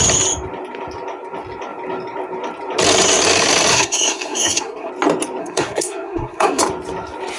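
Sewing machine stitching piping onto cloth in short runs: a brief run at the start, a longer run of about a second partway through, then a few short sharp clicks near the end.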